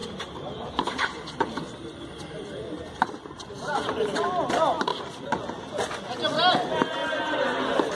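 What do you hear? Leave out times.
Voices and chatter of people at the court, with sharp knocks scattered through them as the ball strikes the frontón wall and the players' gloved hands during a rally.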